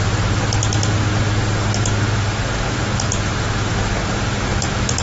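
Computer mouse button clicking in quick pairs and small clusters, double-clicks, a few times over a faint low steady hum.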